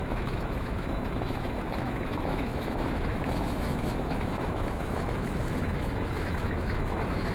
München-Flughafen, Germany - Walking in the airport
Walking in the airport